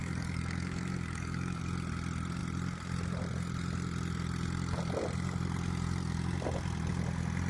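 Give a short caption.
2006 Yamaha R1's inline-four engine idling steadily just after being started.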